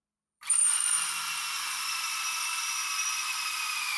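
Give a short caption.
Handheld power drill boring holes through a metal adaptor plate.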